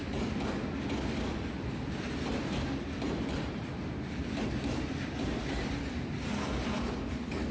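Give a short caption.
A long freight train of loaded open-top wagons rolling past at steady speed, its wheels clattering over the rail joints in a continuous run of knocks.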